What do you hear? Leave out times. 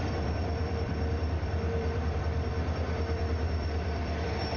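WDP4D diesel-electric locomotive.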